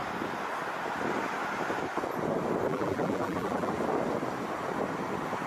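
Rough sea surf breaking and washing up the beach, mixed with wind: a steady rushing noise that swells a little around the middle.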